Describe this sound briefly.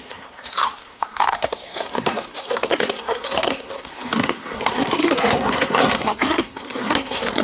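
Thin sheets and cubes of ice bitten and chewed, a rapid run of crisp cracks and crunches one after another.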